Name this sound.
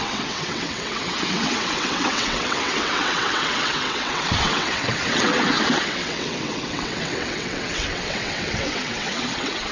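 ocean waves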